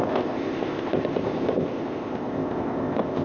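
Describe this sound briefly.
Lake water splashing and sloshing beside a plastic kayak, with irregular knocks and rattles on the hull, as water is scooped into the live well.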